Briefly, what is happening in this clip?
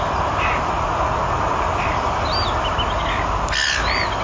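Wetland bird calls.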